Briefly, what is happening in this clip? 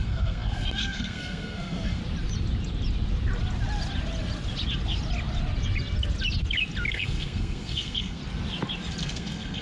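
Outdoor birdsong: many short chirps from small birds throughout.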